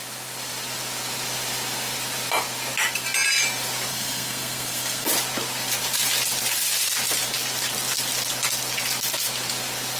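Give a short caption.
Sporadic sharp clinks and taps of kitchen utensils against a metal pot and bowl, over a low steady hum.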